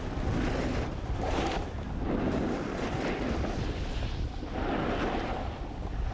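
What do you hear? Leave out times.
Wind rushing over the microphone of a camera on a snowboarder riding fast downhill.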